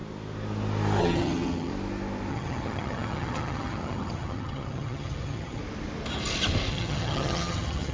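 Roadside traffic: a vehicle passes about a second in, its engine note swelling and then dropping in pitch as it goes by. A low steady rumble follows, with another hissing pass near the end.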